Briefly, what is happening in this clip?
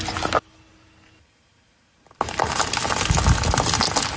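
A car tyre rolling over and crushing small objects on asphalt.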